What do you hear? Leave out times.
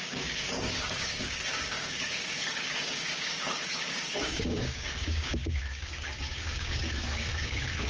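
A steady hiss.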